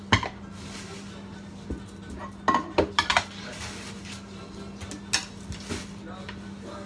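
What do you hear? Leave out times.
Kitchen clatter at a stainless steel sink.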